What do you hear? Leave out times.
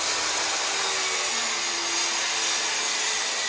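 Ridgid portable jobsite table saw running steadily while ripping a 2x10 board along its length, the blade cutting through the wood to trim off the board's rounded factory edge.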